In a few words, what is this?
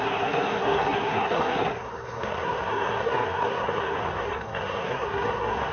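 electric motor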